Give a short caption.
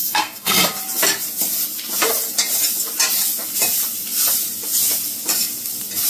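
Metal spoon stirring and scraping grated coconut and whole spices in a stainless steel pot over a raised gas flame, with a light sizzle of coconut oil underneath: the roasting stage where the coconut is browned for the masala.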